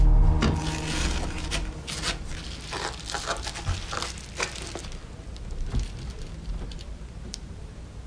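Rustling and crinkling from hands handling an LCD panel and laying it onto the printer plate, busiest in the first half, with a few light ticks and taps later on.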